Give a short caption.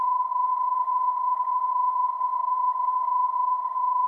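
A steady censor bleep.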